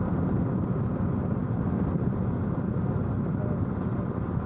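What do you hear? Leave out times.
Steady rumble of a car travelling at motorway speed, heard from inside the cabin: tyre and engine noise with no breaks.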